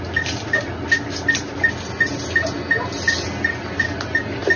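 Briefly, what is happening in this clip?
Operating-room patient monitor beeping.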